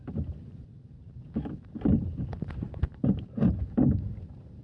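Irregular knocks and thuds against a small wooden outrigger boat's hull as the anchor line is paid out over the bow, about seven in all, the loudest about two and four seconds in.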